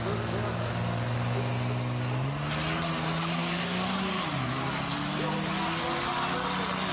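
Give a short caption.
Turbodiesel pickup truck at full throttle on a drag strip: the engine holds a steady note on the line.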